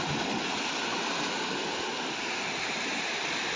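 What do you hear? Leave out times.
Steady rush of a waterfall pouring into a rock pool.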